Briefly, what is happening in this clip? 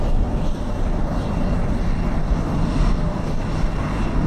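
Boeing EA-18G Growler's twin General Electric F414 turbofan engines running at taxi power, a loud jet rumble with a high whine.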